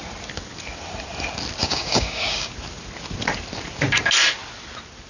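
A few light knocks and clatters on a tabletop as clay and plastic modelling tools are handled, with a brief louder rustle about four seconds in.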